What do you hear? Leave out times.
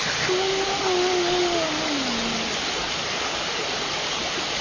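A cat meowing: one long drawn-out call that slides down in pitch, faint against a quiet outdoor background.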